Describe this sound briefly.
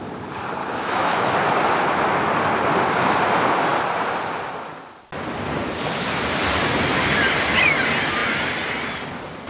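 Ocean surf breaking on a beach, swelling and ebbing in waves.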